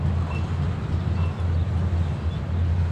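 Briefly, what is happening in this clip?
Double-stack container freight train rolling past at steady speed: a continuous low rumble of the cars and their wheels on the rails.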